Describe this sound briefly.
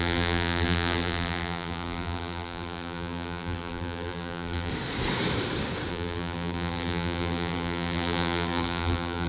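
Sea surf breaking and washing up a sandy beach.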